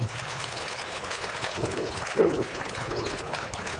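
A crowd applauding steadily, with a brief voice heard about halfway through.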